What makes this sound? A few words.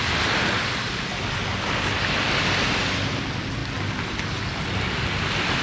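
waves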